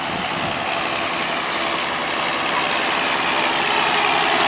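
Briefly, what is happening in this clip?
Tractor engines of a John Deere 6620 and a New Holland TM120 pulling ploughs through the field, a steady engine sound that grows steadily louder as the tractors come up close.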